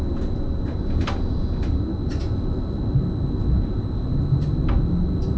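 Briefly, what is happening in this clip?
BLS RABe 515 electric multiple unit pulling away and gathering speed: a low rumble of the running gear that grows louder.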